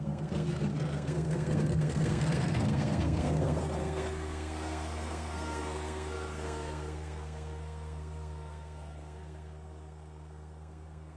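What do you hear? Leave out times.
John Deere F935 front mower's three-cylinder diesel engine running as it drives up close with its loader bucket down in the snow.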